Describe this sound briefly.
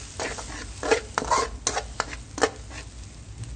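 Eggs sizzling in hot oil with fried garlic in a metal wok.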